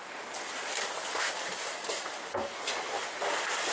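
A few faint clicks and light knocks over a low steady hiss, the strongest about two and a half seconds in.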